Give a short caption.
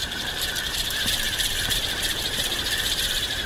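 Fishing reel being wound steadily, its gears giving a fast, even ticking whirr as line is retrieved with a mackerel on.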